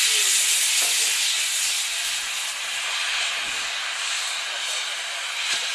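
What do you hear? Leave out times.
GWR King class 4-6-0 steam locomotive hissing steam as it moves slowly, with steam jetting from its open cylinder drain cocks.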